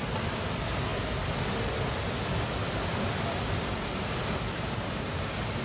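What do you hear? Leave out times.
Steady rushing noise with no rhythm or pitch.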